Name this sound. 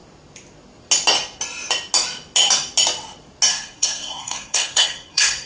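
spoon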